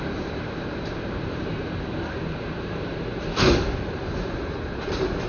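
Montreal Metro MR-73 rubber-tyred train coming to a stop at a station: a steady rumble, with one sharp knock about three and a half seconds in.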